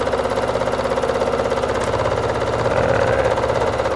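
Domestic sewing machine stitching steadily at high speed on its start/stop button, foot pedal disengaged, with a fast even needle rhythm as the quilt is moved by hand for free-motion meandering.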